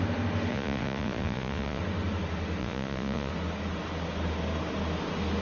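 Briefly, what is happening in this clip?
Class 143 and Class 142 Pacer diesel multiple units pulling away.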